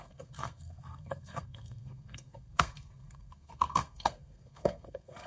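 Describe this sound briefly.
Close-miked biting and chewing of a wet block of chalk: dense, irregular crunches and crackles with soft wet mouth sounds, over a steady low hum.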